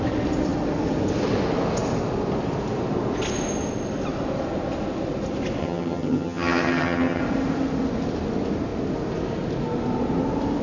Rue de la Légion dHonneur, Saint-Denis, France - La Basilique de Saint-Denis (Lady Chapel)
The quietest spot in La Basilique de Saint-Denis with an almost constant stream of local people lighting candles and offering prayers (recorded using the internal microphones of a Tascam DR-40).